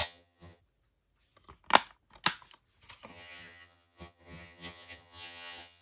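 Plastic Blu-ray keep cases and discs being handled: scattered clicks and snaps, the sharpest about one and a half seconds in, with a short sliding rub about four and a half seconds in.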